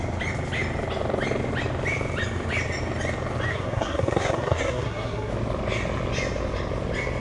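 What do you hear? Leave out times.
Steady low hum of outdoor city ambience, traffic and building machinery.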